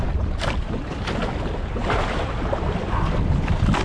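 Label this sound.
boat waves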